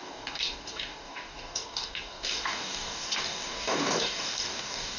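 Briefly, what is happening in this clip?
Sesame balls deep-frying in hot oil in a wok.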